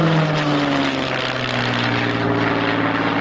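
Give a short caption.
Fiat G.59's Rolls-Royce Merlin V12 engine on a low pass.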